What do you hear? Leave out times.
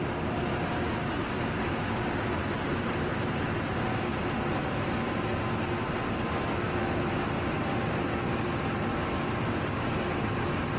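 Steady, loud machinery noise of a running paper machine: an even hiss with a few faint steady hum tones, unchanging throughout.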